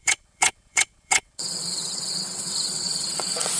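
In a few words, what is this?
fishing reel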